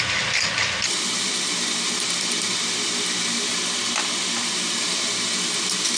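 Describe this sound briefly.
Cooking at the stove.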